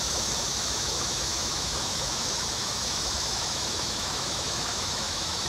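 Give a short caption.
Steady high hiss of outdoor background noise, unchanging and without distinct events.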